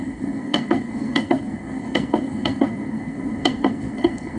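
Plastic push button on an SRNE solar charge controller clicked over and over, each press a quick double click, about one press every three-quarters of a second, stepping a charging-voltage setting down.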